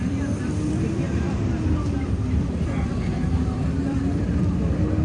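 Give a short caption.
City bus running along the street, heard from inside the cabin.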